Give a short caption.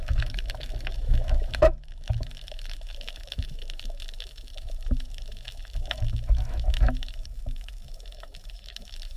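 Water sloshing and bubbling around a camera held just under the surface as a snorkeler swims close by, with scattered small clicks.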